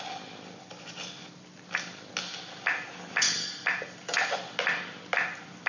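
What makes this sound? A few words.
laptop keyboard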